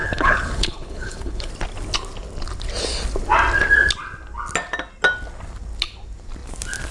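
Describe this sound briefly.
Fingers mixing rice on a stainless steel plate: wet squelching, with clicks and taps of fingers against the metal.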